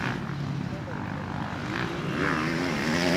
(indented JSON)
{
  "title": "Joliet MX Park",
  "date": "2010-10-25 11:30:00",
  "description": "Dirt Bikes, MX Park, MX Track, MX, Mortorcycle",
  "latitude": "41.37",
  "longitude": "-88.23",
  "altitude": "155",
  "timezone": "America/Chicago"
}